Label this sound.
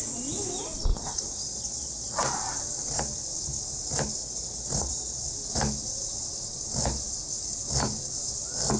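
knife chopping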